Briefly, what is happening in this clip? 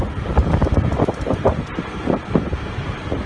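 Wind buffeting the microphone in irregular gusts over a low, steady rumble from the fishing boat's engine.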